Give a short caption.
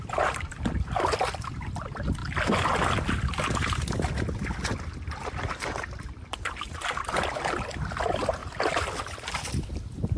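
A puppy wading in a water-filled stock tank, sloshing and splashing irregularly as it dunks its head after floating tennis balls.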